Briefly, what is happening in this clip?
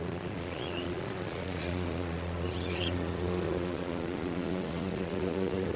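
Australian magpie singing softly.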